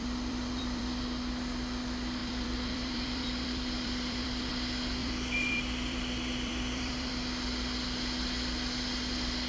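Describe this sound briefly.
Quick 861DW hot air rework station blowing on a logic board to desolder the old backlight driver chip.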